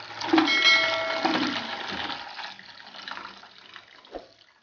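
Hot, starchy cooking water drained from an aluminium pot of boiled yam and poured into a plastic basin. It splashes loudly at first, then thins to a trickle as the stream narrows. There is a short knock near the end.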